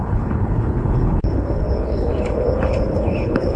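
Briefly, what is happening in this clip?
Outdoor tennis court ambience: a steady high insect trill over low background noise, with scattered light taps of footsteps and ball bounces.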